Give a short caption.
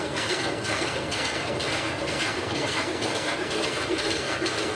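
Power loom running at speed: a loud, steady, rapid mechanical clatter, one sharp stroke after another at an even beat as the loom weaves pick after pick.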